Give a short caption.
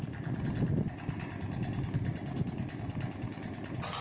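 Engine of the rail-recovery machinery running steadily, a low rumble.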